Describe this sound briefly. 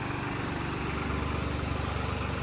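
Diesel engine of a New Holland 3630 tractor running steadily at low engine speed, heard close up.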